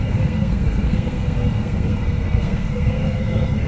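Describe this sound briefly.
Boat engine running steadily under way with a low rumble and a wavering hum.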